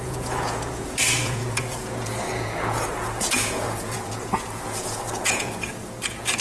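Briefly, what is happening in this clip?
Steel clutch plates and friction discs of a Honda CB450 clinking and scraping as they are pulled from the clutch basket, with scattered sharp metallic clinks. A steady low hum runs underneath.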